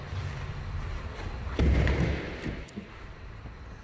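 A pickup truck's door shut with one heavy slam about two seconds in, followed by a lighter knock.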